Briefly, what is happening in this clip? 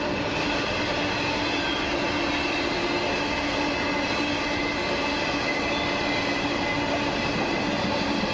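A long freight train of empty coal hopper cars rolling steadily past at speed: a continuous rumble and clatter of wheels on rail, with steady high-pitched ringing from the wheels.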